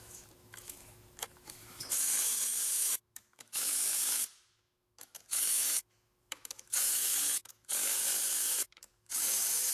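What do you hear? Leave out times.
Cordless ratchet undoing the supercharger-to-block bolts.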